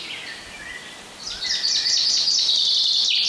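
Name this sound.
bird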